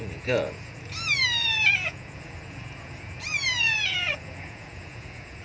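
A young tabby kitten meowing twice, each a long high cry that falls in pitch, about two seconds apart: an abandoned kitten crying for food.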